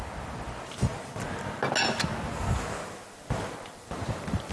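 Dishes and bowls being handled and set down on a kitchen counter: a few knocks and clinks, the loudest a ringing clink about two seconds in.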